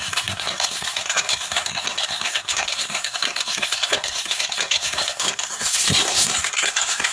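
Small Petter stationary diesel engine clattering in an even rhythm of about four to five beats a second, with one sharper, louder click about five and a half seconds in.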